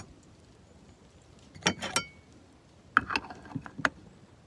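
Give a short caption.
Sharp metal clinks and knocks of aluminium moka pot parts being handled.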